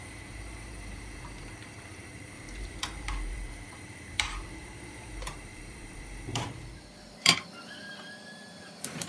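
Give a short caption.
A metal spoon stirring in a stainless steel saucepan, clinking and scraping against the pot.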